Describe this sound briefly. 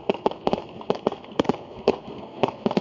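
Fireworks barrage firing small shells in rapid succession.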